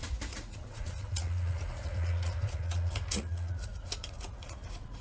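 Paper being handled and torn by hand, short crackly clicks and rustles, over a steady low rumble.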